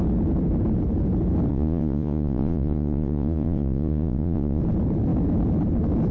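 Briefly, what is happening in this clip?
Boeing 737 airliner's twin turbofan engines at takeoff power during the takeoff roll, heard from inside the passenger cabin as a loud, steady, deep engine noise and rumble.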